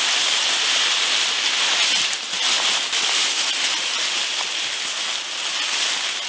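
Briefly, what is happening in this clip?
A whitetail doe's carcass dragged by a hind leg over a thick layer of dry fallen leaves, with the dragger's footsteps.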